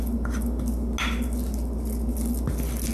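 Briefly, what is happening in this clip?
Wooden spoon mashing cooked sweet potato in a ceramic bowl.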